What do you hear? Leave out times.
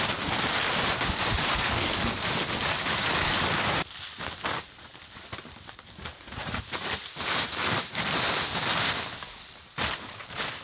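A snow shovel scraping and tossing loose, sugary snow.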